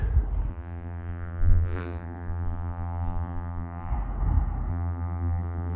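Outdoor wind noise on the microphone: a steady low rumble with an even hiss. One short sharper sound comes about two seconds in.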